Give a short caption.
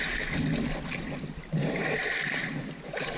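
River water sloshing and splashing around a person wading chest-deep while hauling on a harpoon line, with irregular surges of splashing as a hand breaks the surface.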